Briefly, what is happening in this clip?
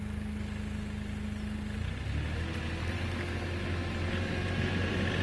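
Hitachi ZW40 wheel loader's diesel engine idling steadily.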